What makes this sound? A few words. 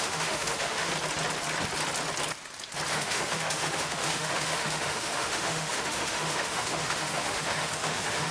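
rain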